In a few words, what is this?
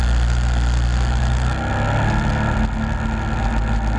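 ATV engine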